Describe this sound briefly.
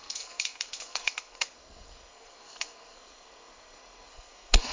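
Gunshots.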